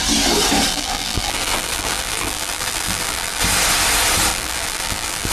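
Spiced chicken-stock curry sauce boiling vigorously in a pot, giving a steady bubbling hiss, with a few light knocks of a spatula against the pot. The hiss drops away sharply near the end.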